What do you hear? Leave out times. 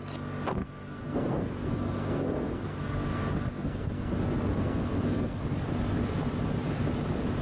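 Outboard motor on a small aluminium boat running under way at speed, a steady drone with heavy wind buffeting on the microphone.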